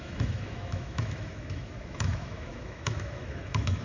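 Irregular dull thumps, some with a sharp slap on top, about one or two a second, over a steady hum of background noise.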